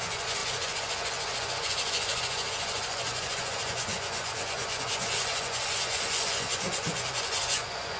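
Wet fine-grit sandpaper rubbed by hand in quick back-and-forth strokes over a patched spot in a fiberglass bathtub's gelcoat, smoothing the cured repair; the rubbing stops near the end.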